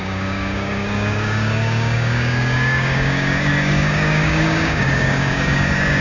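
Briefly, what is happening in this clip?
Radical RXC track car's engine heard from the open cockpit at speed, climbing in pitch gear by gear with quick upshifts.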